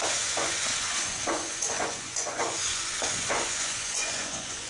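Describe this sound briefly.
Wooden spatula stirring chopped banana flower and masala in a metal kadai, with irregular scraping strokes against the pan over a steady frying sizzle.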